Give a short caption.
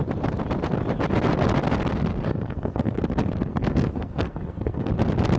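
Wind rushing over the microphone of a fishing boat running fast across choppy water, with the outboard motor and splashing spray underneath. The rush swells and eases in gusts.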